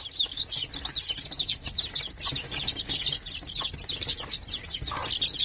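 A brood of chicks peeping rapidly and without pause, a rapid run of short high rising-and-falling peeps, while they scramble over earthworms, with brief fluttering and scuffling among them.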